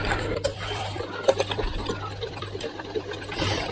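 Light, irregular clicking of a whisk against a saucepan as cold butter is whisked into an egg-yolk sabayon sauce, over a low steady hum.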